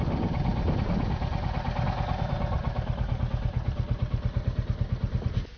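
Royal Enfield Hunter 350's single-cylinder engine running steadily with an even low thump, then cutting out suddenly near the end as it is switched off.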